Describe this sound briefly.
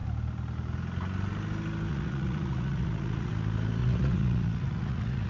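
Land Rover Discovery's engine running steadily under load as the 4x4 crawls up a steep dirt bank.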